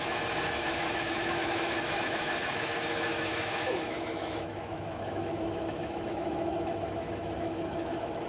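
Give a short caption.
Titan bandsaw running and cutting small pieces of wood. The cutting noise comes and goes in several stretches, some with a steady whistling tone.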